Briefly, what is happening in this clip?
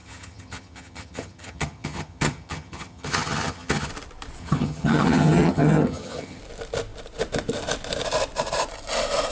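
Corroded metal parts of a giant table lighter being pried and pulled apart by hand: scraping and rubbing of metal on metal.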